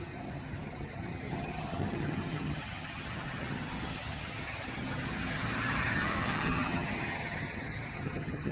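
A city bus driving past close by on a wet street: a rising hiss of tyres on wet road with engine hum, loudest about five and a half to six and a half seconds in.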